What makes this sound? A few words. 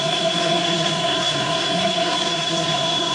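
commentator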